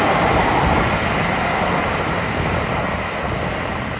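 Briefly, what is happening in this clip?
Diesel passenger train running along the track below, the steady noise of its wheels and engine fading as it moves away.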